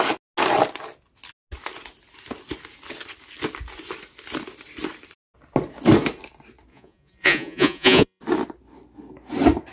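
Cardboard box parts and packaging of a Pokémon Vivid Voltage Elite Trainer Box handled with gloved hands: crinkling, rustling and short scrapes. A soft stretch of rustling in the middle gives way to a few louder knocks and crinkles near the end.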